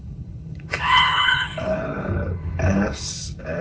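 A person's voice: a drawn-out, wavering vocal sound about a second in, then a few short muttered words with hissy consonants, as in hesitantly reading out letters.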